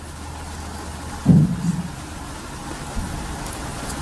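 Steady hiss of background noise, with a brief low thump about one and a half seconds in.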